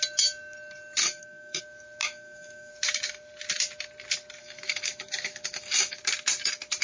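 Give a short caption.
Fire alarm board in alarm: an Edwards Adaptabel bell ringing steadily under a Wheelock NS horn sounding in the three-pulse temporal pattern.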